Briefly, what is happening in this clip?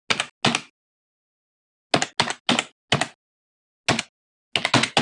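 Computer keyboard keystrokes, about a dozen single key presses in uneven runs: four, a pause, four more, one alone.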